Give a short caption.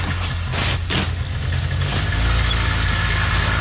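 Snowmobile engine idling steadily as a low hum.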